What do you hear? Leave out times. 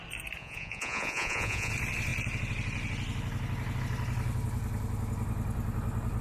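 2017 Polaris Sportsman 850 SP's 850cc fuel-injected twin-cylinder engine running at idle.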